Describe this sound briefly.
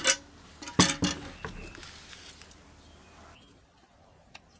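Metal clinks, taps and clanks of a wrench and loose parts as an old air-compressor motor is taken apart.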